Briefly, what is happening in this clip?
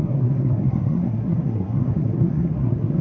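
Airplane cabin noise in flight: a steady low rumble of engine and airflow heard from inside the cabin.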